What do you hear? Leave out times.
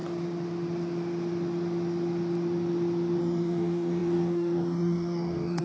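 Ducane gas furnace running with its burners lit: a steady mechanical hum with one strong, constant tone.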